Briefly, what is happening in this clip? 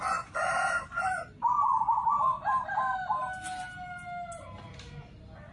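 Zebra doves (perkutut) singing back and forth.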